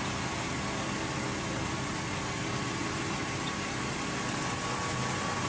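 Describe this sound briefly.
Steady running of a power roller screed's drive motor, with a constant thin whine over a low hum, as its tube rolls across wet concrete.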